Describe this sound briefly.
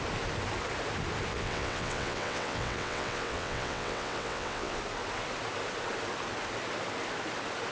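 A steady rushing hiss with no clear pitch.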